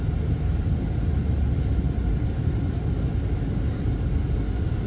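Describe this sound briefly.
Car driving along a street: a steady low rumble of engine and road noise.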